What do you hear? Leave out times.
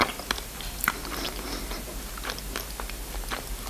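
Close-miked biting and chewing of a chocolate-glazed ice cream bar on a stick, with many small crackling clicks as the chocolate shell breaks.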